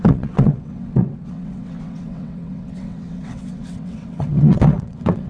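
Hard plastic knocks and bumps as the Feelfree Lure kayak's removable sonar pod is pulled out of its slot in the hull and handled: a few quick knocks in the first second, then a louder clatter near the end.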